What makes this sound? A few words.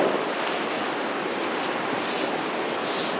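surf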